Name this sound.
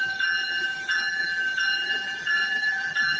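train bell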